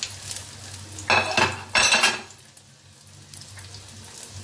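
Crumb-coated shami kebab patties shallow-frying in oil on a low flame, with a steady crackling sizzle. About one and a half seconds in there are two louder bursts of clatter, like a metal utensil against the pan.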